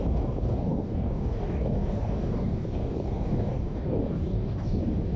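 Wind rushing over a helmet-mounted camera's microphone while a downhill mountain bike rolls fast along a dirt track: a loud, steady rumble.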